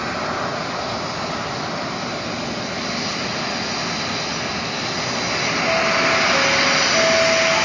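Boeing 737 airliner's jet engines at taxi power: a steady rush with a high whine, getting louder from about five and a half seconds in as the plane comes nearer.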